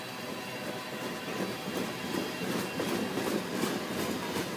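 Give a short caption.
Freight cars of a passing train rolling by: tank cars, covered hoppers and coal gondolas. Their steel wheels clatter in a steady rhythm over the rail joints, with a thin steady squeal from the wheels.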